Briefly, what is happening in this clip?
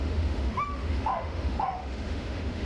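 Freight train of tank wagons rolling past on the rails with a steady rumble.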